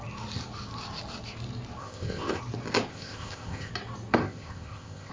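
A knife cutting through a fried, batter-coated rambutan fritter, with faint crackling from the crust and two sharp clicks, about two and a half and four seconds in, the second the louder.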